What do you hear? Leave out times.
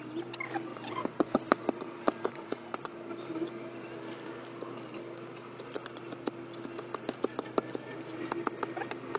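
Irregular small knocks and scrapes of a hand tool chipping and digging into packed earth, coming in clusters, over a faint steady hum.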